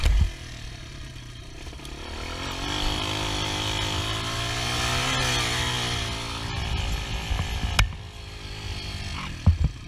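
ATV engine running under throttle while riding over dirt. It revs up over a few seconds, then drops back, with a few short low thumps along the way.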